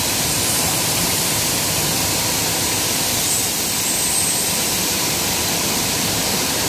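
Steady, even hiss of biscuit production-line machinery, with no change in level throughout.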